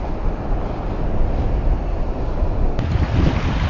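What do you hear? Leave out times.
Wind rumbling on the microphone over a flowing river.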